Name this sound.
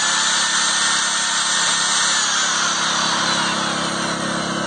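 generator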